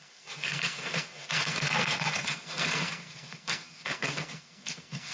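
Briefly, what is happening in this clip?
Plastic retaining clips of a Lenovo Legion 5 Pro laptop's rear cover snapping loose as a plastic pry tool is worked along the seam: sharp clicks between stretches of plastic scraping along the edge. The clips are stiff.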